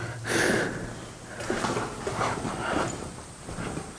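A person breathing close to the microphone: a stronger breath about half a second in, then several fainter breaths.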